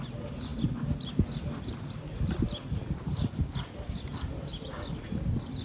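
Hoofbeats of a ridden horse moving over a sand arena surface: an irregular run of soft low thuds.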